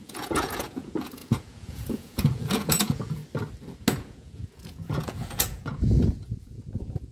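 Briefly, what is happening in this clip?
Clear ribbed diffuser cover of a Schréder Altra street lamp being handled and fitted back onto the lamp housing: irregular scraping and rattling with several sharp clicks and knocks.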